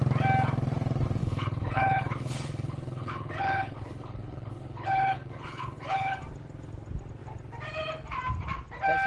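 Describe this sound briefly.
A motorbike passes.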